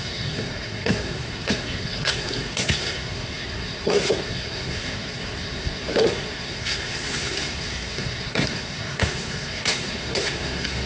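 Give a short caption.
Machete chopping at purple sugar cane stalks.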